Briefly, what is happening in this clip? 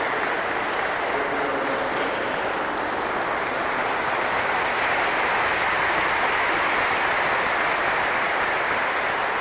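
A church full of guests applauding.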